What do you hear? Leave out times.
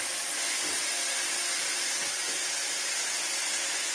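iRobot Roomba robot vacuum running across a tiled floor: a steady whirring hiss from its vacuum motor and brushes, with a few faint low thumps.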